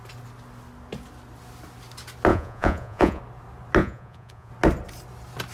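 Knocking on a front door: three quick knocks about two and a half seconds in, then two slower ones, followed by a faint tap.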